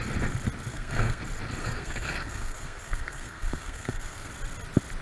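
Wind rumbling on a chest-mounted action camera's microphone, with light rustling and a few small knocks, the sharpest about five seconds in.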